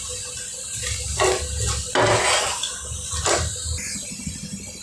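A steel spoon clinking three times against the pan and ghee bowl as ghee is spread over a paratha frying on the pan, the second clink the loudest, over a faint sizzle.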